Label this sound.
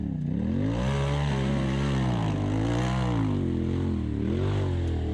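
UTV engine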